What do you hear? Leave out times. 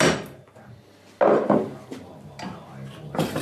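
Hammer striking a thin metal piece clamped in a steel bench vise.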